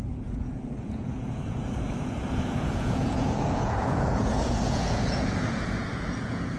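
A vehicle passing, its noise swelling to a peak about halfway through and then fading, over wind buffeting the microphone.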